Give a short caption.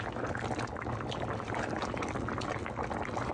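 Pot of soup boiling on the stove: a steady bubbling with many small pops.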